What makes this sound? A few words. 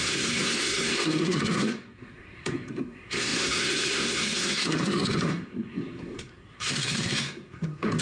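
electric screwdriver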